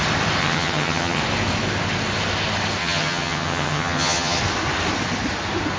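BNSF diesel-electric locomotive running as it pulls a coal train slowly past, with a steady low engine hum over a broad rumble. A brief hiss about four seconds in.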